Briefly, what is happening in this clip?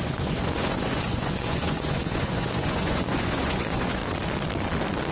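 DJI S800 EVO hexacopter's six motors and propellers running steadily in flight, heard from the camera slung beneath it, with wind rushing across the microphone.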